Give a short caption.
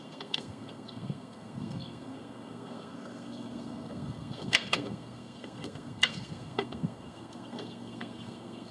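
Light metallic clicks and clinks of a rear drum-brake shoe and its spring hardware being fitted by hand onto the backing plate of a 2008 Toyota Yaris.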